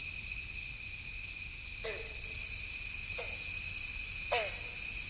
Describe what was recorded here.
Crossing a field full of singing insects to reach a pond. Green frogs in pond.